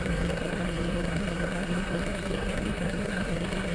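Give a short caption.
Snow plough's engine idling steadily, heard from inside its cab.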